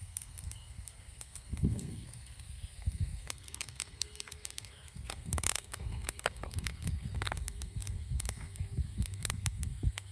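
Open cooking fire crackling, with many sharp irregular pops over a low rumble. One louder thump comes about one and a half seconds in.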